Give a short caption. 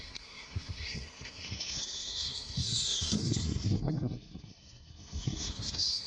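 Gusty wind buffeting the microphone, rising and falling in strong gusts. Above it runs a continuous high-pitched whistle made of several tones that slowly waver up and down in pitch.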